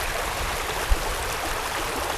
台東市東海濕地公園 - The sound of water
The sound of water, Zoom H6 M/S, Rode NT4